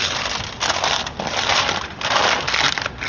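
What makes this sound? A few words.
aluminium foil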